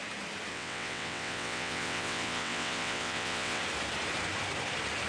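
Hattons OO gauge Class 66 model diesel locomotive running along the track: a steady rushing of wheels on rail and motor that grows gradually louder, then cuts off abruptly at the very end. It runs smoothly, with no grinding.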